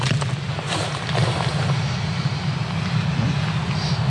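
A single sharp click just after the start, then faint handling ticks over a steady low outdoor rumble.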